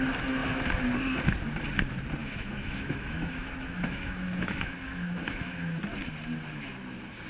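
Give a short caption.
Kawasaki jet ski engine running under way.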